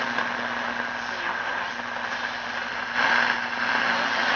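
Shortwave static and band noise from a Zenith G500 Trans-Oceanic tube radio's speaker as its dial is tuned between stations, with a faint low steady tone through the first part.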